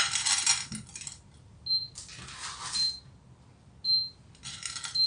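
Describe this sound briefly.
Loose sunflower seeds rattling and scattering against a glass dish as a seed-coated loaf of dough is rolled in them and lifted out, in several short bursts of rustling and clinking.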